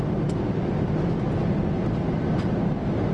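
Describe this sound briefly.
Steady in-flight cabin noise of a Boeing 747-8, a constant low rumble of airflow and engines. A few light clicks and knocks come from the seat's tray table being unfolded.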